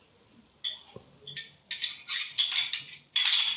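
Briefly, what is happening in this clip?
Metal snap hooks and carabiners on a fall-arrest harness and rope lanyard clinking and jingling against each other as they are handled, in irregular clusters of short clinks.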